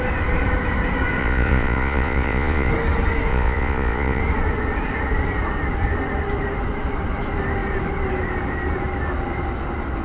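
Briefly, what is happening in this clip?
E231-series electric commuter train running, heard from the driver's cab: a steady rumble of wheels on rail with thin whining tones.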